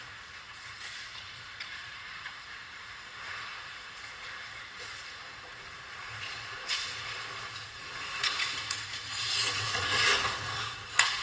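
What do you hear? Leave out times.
Ice hockey play: skate blades scraping across the ice, with sharp clacks from sticks and the puck scattered through it, over a steady low rink hum.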